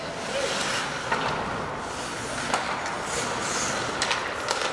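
Ice hockey play on an arena rink: skate blades scraping the ice under a steady hiss, with several sharp clacks of sticks hitting the puck or the boards.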